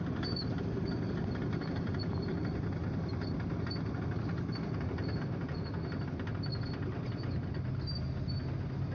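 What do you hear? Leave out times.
Heavy diesel engines of a Terex TS-14 scraper and a Cat D6H crawler dozer running steadily.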